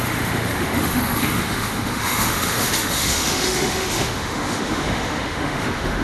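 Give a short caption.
Road traffic.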